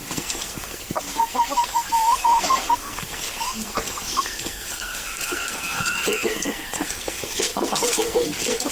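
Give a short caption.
Domestic chickens clucking and calling.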